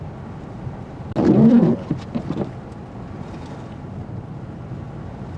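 Steady hiss of wind noise on the microphone, with a brief loud voice-like cry about a second in, followed by a few short clicks.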